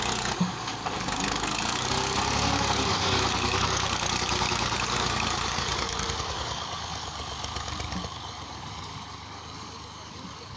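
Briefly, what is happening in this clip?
Massey Ferguson 240 tractor's three-cylinder diesel engine running under load while the tractor pushes sand with a front blade.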